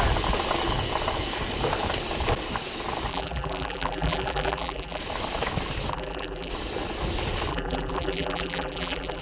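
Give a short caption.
Wind rushing over the microphone and a gravel bike's tyres rolling and bumping over a wet dirt trail.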